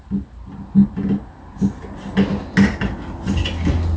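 Cordless drill gently driving a 6-32 mounting screw into a thermostat's electrical box, run in short light trigger pulses that give scattered clicks and brief whirs. The screw is deliberately not driven tight.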